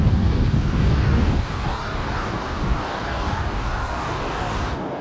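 Ocean surf washing on a beach with wind buffeting the microphone; the buffeting is heavy at first and eases about one and a half seconds in, leaving the wash of the waves.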